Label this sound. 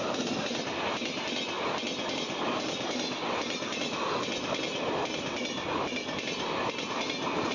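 passing train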